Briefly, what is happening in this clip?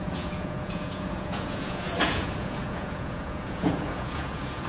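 Handling knocks and clicks as ribbon and a core are fitted onto the shafts of a TTR ribbon slitter rewinder, three sharper knocks among them, over a steady low hum.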